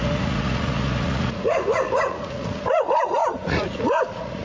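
A dog barking in quick bursts, about eight short barks in three groups, starting about one and a half seconds in, over a steady background noise.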